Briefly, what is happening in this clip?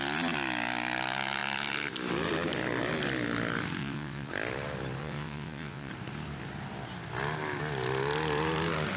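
Motocross bikes racing on a dirt track, their engines revving hard and dropping off again and again as riders accelerate out of turns and shift through the gears, with several bikes overlapping.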